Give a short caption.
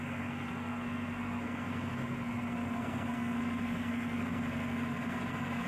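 Excavator diesel engine running steadily near idle, a low even hum with no change in speed.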